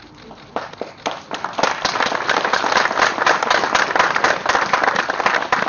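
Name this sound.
applause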